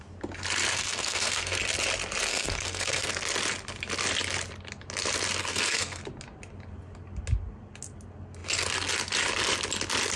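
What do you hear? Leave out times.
Thin clear plastic bag crinkling as hands squeeze and unwrap the bags of backgammon checkers.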